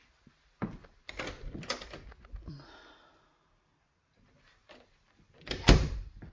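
A hinged closet door being opened, with a few knocks and a short clatter, then pulled shut by its knob with a thud about six seconds in; the closing thud is the loudest sound.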